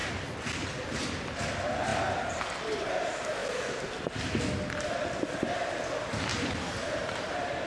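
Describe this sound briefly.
Ice hockey arena crowd noise: many voices swelling in a repeating pattern, like fans chanting. Over it come sharp clacks and thuds of sticks, puck and bodies against the ice and boards.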